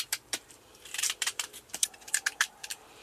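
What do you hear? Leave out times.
Irregular clinks and clatters of metal kitchenware being handled, small sharp knocks coming in quick clusters.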